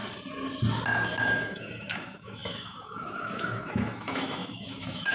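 Steel ladle clinking against a ceramic bowl as flour is ladled in: a few light, sharp clinks, two close together about half a second in and more near the end.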